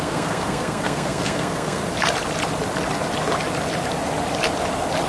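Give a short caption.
Low, steady drone of ship engines running as the vessels pass, over the wash of water and wind noise. A few short clicks are scattered through it.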